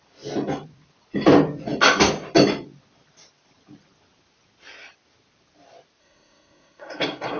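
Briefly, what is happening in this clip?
Wooden 2x4 boards being handled.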